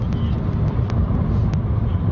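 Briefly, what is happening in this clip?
Steady low road and engine rumble of a car in motion, heard from inside the cabin, with a few faint ticks.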